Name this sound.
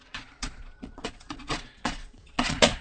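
plastic packaging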